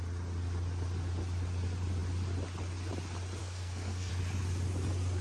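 Steady low drone of a vehicle's engine under way, coming in suddenly at the start, with wind noise on the microphone.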